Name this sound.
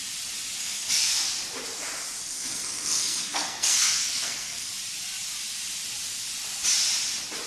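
packing machine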